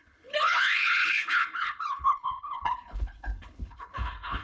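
A person laughing hard: a long, loud cry that slides down in pitch, then breaks into rapid bursts of laughter, with low thumps underneath.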